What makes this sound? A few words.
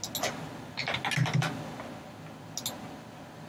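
computer keyboard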